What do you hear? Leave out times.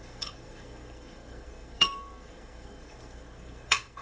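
Light hard clinks of metal or glass: several separate taps.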